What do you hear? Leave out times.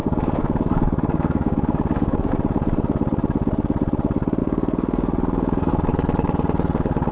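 Motor scooter engine running under way, its note shifting up and down several times as the speed changes.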